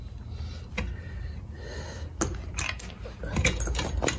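A few faint, scattered metallic clicks and taps, one sharper click about three seconds in and several more near the end, as the impact wrench's socket is lifted off the freshly loosened clutch nut of a Honda Helix scooter's clutch assembly.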